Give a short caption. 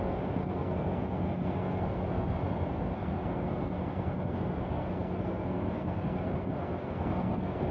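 Yamaha MX King 150 single-cylinder four-stroke engine running through a modified aftermarket exhaust, held at steady revs while riding at speed, over wind rush.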